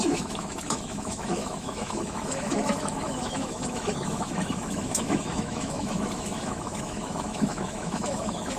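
Chicken curry bubbling in a large black iron wok over a wood fire, a steady simmer with many small pops. Two sharp clicks stand out, about half a second in and around four and a half seconds in.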